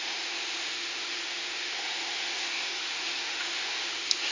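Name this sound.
room tone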